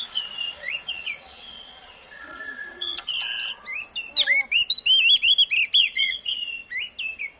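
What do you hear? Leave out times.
Oriental magpie-robin (kacer) singing.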